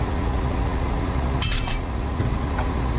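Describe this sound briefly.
Tow truck's engine idling steadily, with scattered metallic clinks and knocks.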